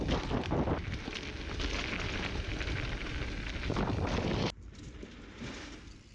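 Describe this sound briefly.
Wind buffeting the microphone and the rumble and rattle of a mountain bike ridden fast down a dirt trail.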